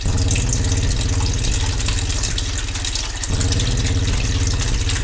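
Liquid pouring from a swing-top bottle into a hanging plastic tub and trickling out through a small tap into a tub below, over a low steady drone.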